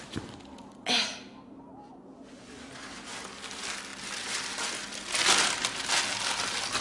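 Brown paper bag crinkling and rustling as it is handled and opened, growing louder partway through and most intense about halfway through. A short sharp rush of noise about a second in.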